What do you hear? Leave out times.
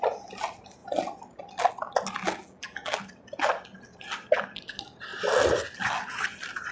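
Close-up eating of pani puri: crisp hollow puris crunched and chewed wet, full of spiced water, with many small crackles and smacks. Water splashes as the puris are dunked in the pani.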